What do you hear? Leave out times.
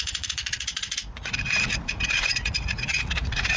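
An electric drill boring a return pipe hole through the pond's insulated block wall. First comes a run of scattered clicks and knocks.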